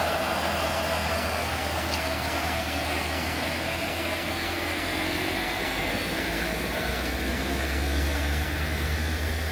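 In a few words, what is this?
truck engine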